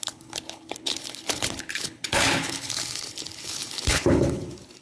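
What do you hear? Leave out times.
A taped cardboard parcel is opened by hand: packing tape is torn off, and the cardboard and packing material are crumpled and rustled. The sound comes in irregular bursts, with light knocks as the box and its contents are handled.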